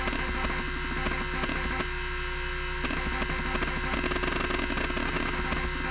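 Miniscribe 3425 20 MB MFM hard drive running: the spindle motor whines steadily and loudly, while the stepper motor moves the heads in rapid chattering clicks that pause for about a second around one and a half seconds in.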